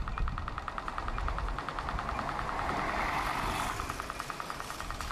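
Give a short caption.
City bus passing close by.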